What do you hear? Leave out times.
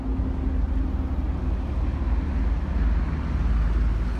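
Fishing boat's diesel engine running steadily as the boat comes alongside the quay.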